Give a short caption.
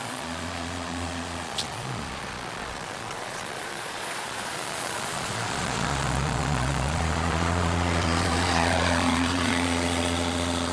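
Car driving along a road.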